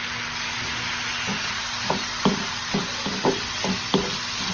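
Chopped shallots, ginger, garlic and curry leaves sizzling in hot coconut oil in an iron kadai. From about one and a half seconds in, a spatula stirs them, scraping the pan two or three times a second.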